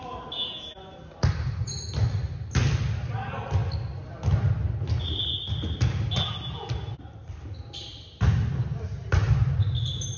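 Indoor volleyball play in a large gym: several sharp smacks of the ball being hit, each echoing in the hall, with short high squeaks of sneakers on the hardwood floor between them.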